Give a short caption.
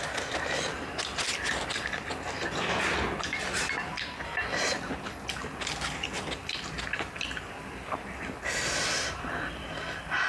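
Close-miked eating sounds: many small clicks and taps of snail shells and a toothpick as the meat of grilled apple snails is picked out.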